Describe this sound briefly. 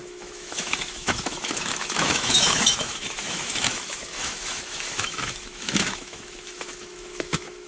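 Hands rummaging through trash in a dumpster: plastic bags and packaging crinkling and rustling, with clicks and clinks of plastic items knocking together.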